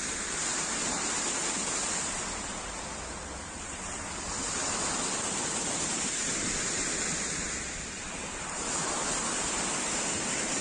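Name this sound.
sea waves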